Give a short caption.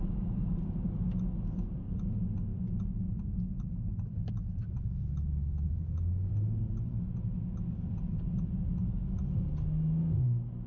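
A 2019 Bentley Continental GT heard from inside the cabin on the move: a steady low engine and road rumble.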